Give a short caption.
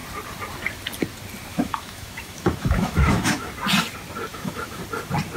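A dog panting, with scattered soft bumps and rustles.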